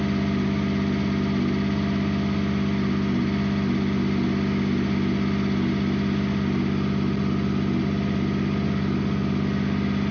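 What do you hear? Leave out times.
Honda VFR800 VTEC's V4 engine idling steadily at a constant speed, not revved, on its first run after a top-end rebuild with the valve clearances reset. It is running smoothly, held at idle while oil works its way round the freshly reassembled top end.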